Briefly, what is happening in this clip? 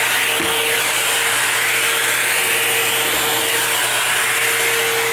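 Shark VacMop running steadily with a constant motor hum, picking up spilled cat litter from a hard floor, with a few light knocks along the way.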